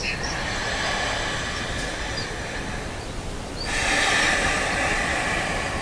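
A man taking a deep breath: a faint, slow inhale, then a louder exhale of rushing air starting about four seconds in and lasting about two seconds.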